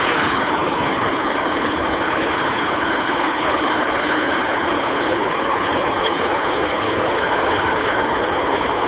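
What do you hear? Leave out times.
Steady, even noise of a Boeing 747-8 Freighter's four GEnx-2B turbofans at low taxi power, heard from a distance.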